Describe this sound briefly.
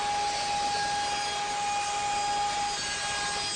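Two knocks.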